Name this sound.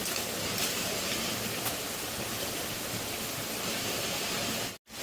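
noise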